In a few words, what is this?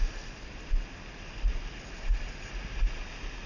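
footsteps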